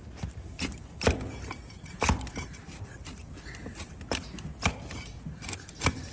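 Hoof-trimming blade cutting into a donkey's thick, overgrown hoof horn: a series of sharp, irregularly spaced cracks, four of them louder than the rest.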